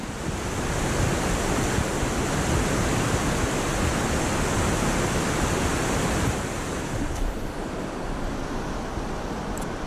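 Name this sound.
river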